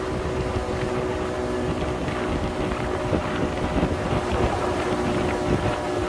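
Small boat's outboard motor running steadily under way, a constant hum under wind buffeting the microphone.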